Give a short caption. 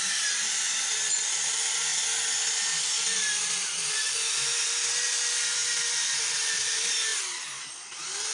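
Handheld electric drill running against a transmission case.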